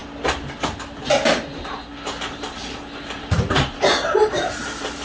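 Kitchen clatter: a handful of separate knocks and clinks from dishes, utensils and cupboard doors being handled, the loudest about a second in and near the middle, over a steady faint hum.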